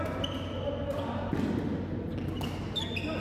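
Shuttlecock struck back and forth by badminton rackets in a doubles rally in a sports hall: four sharp hits about a second apart, the hardest about halfway through, with short high squeaks of shoes on the court floor and voices in the hall.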